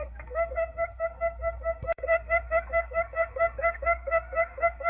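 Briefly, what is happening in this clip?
Recorded quail calls used as a hunting decoy lure.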